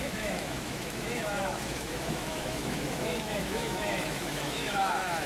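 Heavy rain pouring onto a flooded street, a steady hiss of water that runs without a break.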